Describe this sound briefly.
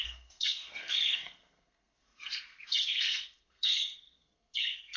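Budgerigar chirping: short, high chirps in quick clusters.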